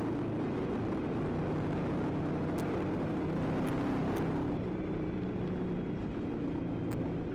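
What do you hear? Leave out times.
Dirt-track race car's engine running hard at race pace, heard from inside the cockpit, loud and continuous. Its note shifts and the noise grows harsher and brighter at times as the car goes around the oval, with a few sharp clicks over it.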